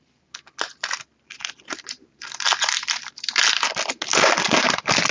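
Foil wrapper of a football trading-card pack being handled, crinkled and torn open by hand: scattered short rustles at first, then a denser stretch, loudest about four seconds in.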